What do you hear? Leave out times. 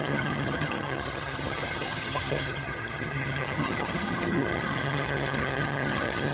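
Scuba regulator breathing heard underwater.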